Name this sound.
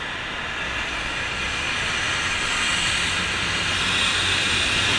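road noise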